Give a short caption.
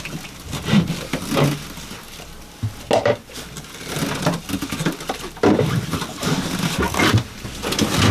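Handling noises: scattered, irregular clicks, knocks and rustles of hands working with gloves, packaging and parts around a generator.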